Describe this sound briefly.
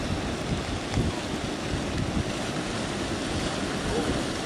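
A mountain river in flood, rushing steadily, with wind buffeting the microphone.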